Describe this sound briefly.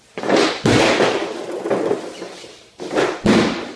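A hockey player taking wrist shots one after another with an Easton V9E stick: each shot is a sharp clack of stick blade and puck on the shooting surface.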